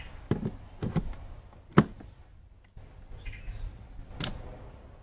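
A few sharp plastic clicks and knocks from the battery compartment of a Parkside 20V cordless lawnmower as its clear hinged lid is opened and handled, with the loudest click a little over one and a half seconds in.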